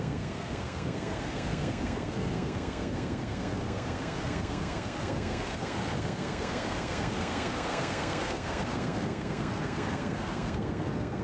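Steady rush of falling water from a waterfall, an even roar with no pauses.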